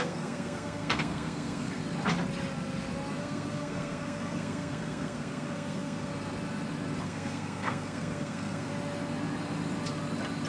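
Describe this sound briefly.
JCB backhoe loader's diesel engine running steadily under load while the backhoe digs and loads soil.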